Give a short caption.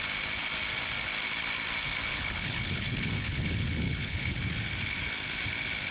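Chainsaw engine idling steadily while the saw rests on its Alaskan mill frame.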